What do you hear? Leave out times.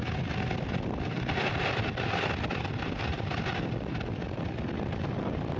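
Mountainboard tyres rolling fast on asphalt, a steady noise mixed with wind buffeting the microphone.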